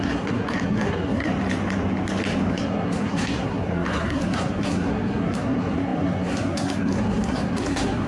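Plastic zip bag of modelling clay crinkling as it is handled and closed: a string of short crinkles and rustles, over a steady low hum.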